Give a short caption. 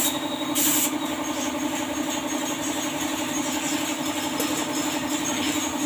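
Air spray gun hissing as clear coat is sprayed, with several brief breaks where the trigger is let off between passes. A steady low hum runs underneath.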